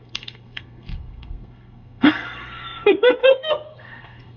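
A short burst of laughter about two seconds in: a loud first 'ha' followed by four quick laughing pulses. A few faint clicks come before it.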